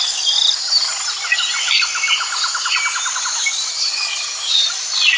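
Forest ambience: insects trilling steadily high up, with short bird-like chirps, and a rapid pulsed trill between about one and three and a half seconds in.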